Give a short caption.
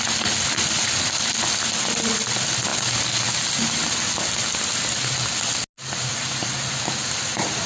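Zucchini and mushrooms sizzling in butter in a nonstick frying pan.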